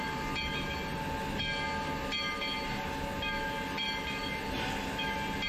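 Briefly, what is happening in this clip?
Virginia & Truckee No. 25, a 4-4-0 steam locomotive, running slowly along the track, heard from a mount on the engine.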